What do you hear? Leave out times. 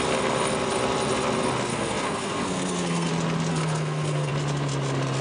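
FlightStar ultralight's two-stroke engine running while the aircraft taxis on grass.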